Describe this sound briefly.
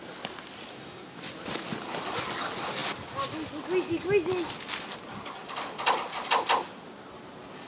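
Footsteps rustling through dry leaf litter.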